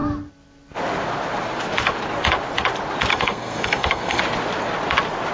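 Fingers typing on a computer keyboard: uneven runs of sharp key clicks over a low room hiss, starting about one and a half seconds in and stopping about a second before the end.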